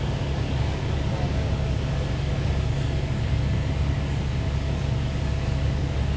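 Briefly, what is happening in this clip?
Helicopter turbine and rotor noise heard inside the cabin: a loud, steady low drone with a faint steady whine above it.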